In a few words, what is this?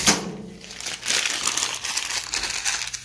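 handling noise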